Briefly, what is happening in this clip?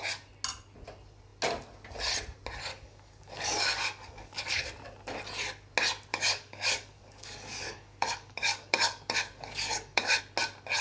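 Steel spoon scraping a non-stick frying pan as it stirs crushed cashews through sticky melted-sugar caramel, mixing the caramel crunch.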